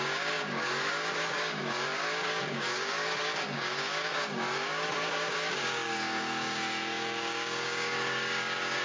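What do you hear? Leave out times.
Pickup truck doing a burnout: the engine is held high in the revs while the rear tyres spin.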